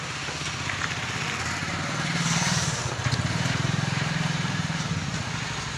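A small engine running steadily, a low even hum that grows louder in the middle and eases off towards the end, over street noise.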